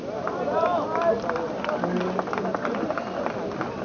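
Tennis crowd chatter: many spectators' voices overlapping, with scattered sharp clicks through the middle.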